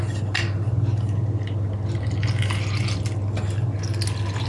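Lemon being pressed in a hand-held lever lemon squeezer, the juice dripping onto raw chicken and spices in a bowl, with a single click about half a second in. A steady low hum runs underneath.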